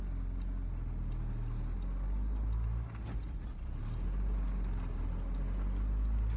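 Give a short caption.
Turbocharged Honda D16Y7 single-cam four-cylinder heard from inside the cabin during a hard acceleration pull.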